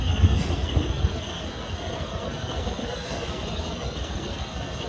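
A soil-laden công nông farm truck driving along, its engine running with a low rumble that is strongest in the first second or so, then settling into a steady, even noise.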